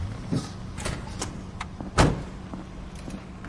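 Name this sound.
car door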